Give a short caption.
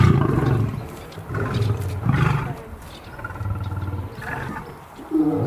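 Lions roaring.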